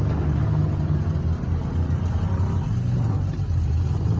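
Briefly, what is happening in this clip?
Demolition-derby minivan engines running and revving together, a heavy continuous rumble whose pitch rises and falls as drivers rev.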